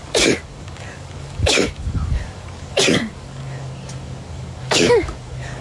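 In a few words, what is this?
sneeze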